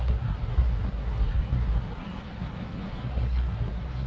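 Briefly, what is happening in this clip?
City street ambience.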